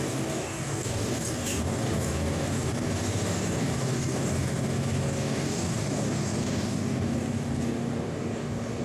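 Coconut husk being pulled apart by hand, with a few short dry crackles of fibre snapping around a second in, over a steady low hum of background noise.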